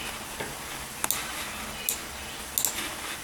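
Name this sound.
clicks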